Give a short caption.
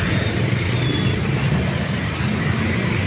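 Street traffic on wet asphalt.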